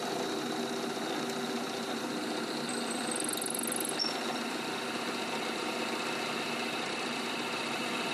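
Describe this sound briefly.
Bench drill press motor running steadily, a constant hum with several steady tones, while its bit drills a hole into a dental stone cast.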